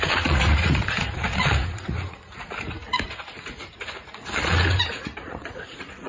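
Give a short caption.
Miniature dachshund playing with a plastic eggplant toy: scattered noisy bursts of scuffling and toy handling.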